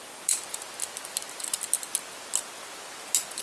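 Lock-picking clicks: the steel hook of a Southord Jackknife pick with an aluminium handle scraping and tapping the pins inside a six-pin cylinder lock as they are picked. There are scattered faint ticks and two sharper clicks, about half a second in and near the end.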